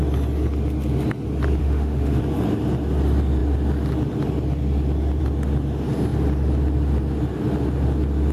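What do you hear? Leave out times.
Cabin drone of a Dash 8 turboprop's engine and propeller heard beside the nacelle in flight: a steady, loud low hum with a constant rushing noise above it.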